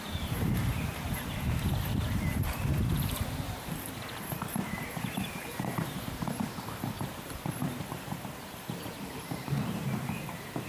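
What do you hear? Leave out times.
Hoofbeats of a young Hanoverian dressage horse cantering on sand arena footing.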